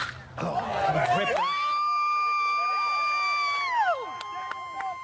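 A baseball bat cracks sharply against a pitch, then a spectator lets out a long, high whoop that holds for about two seconds before sliding down in pitch, with voices of the crowd around it.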